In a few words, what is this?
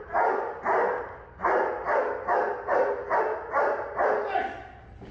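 dog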